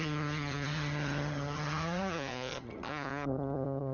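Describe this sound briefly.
Motor noise from a high-speed chase: an FPV racing quad's electric motors and a motocross bike's engine, the pitch rising and falling over and over with the throttle, with a few brief dips.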